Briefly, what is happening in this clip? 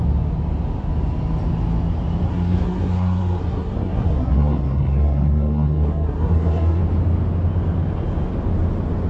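Heavy road traffic rumbling steadily.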